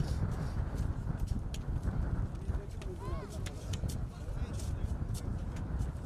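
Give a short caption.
Indistinct voices of people talking over a steady low rumble, with many short knocks and scrapes from spades digging into dry soil.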